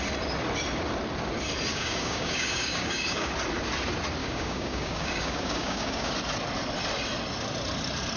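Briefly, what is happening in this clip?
Freight train of enclosed autorack cars rolling past close by: a steady, loud rumble of steel wheels on rail.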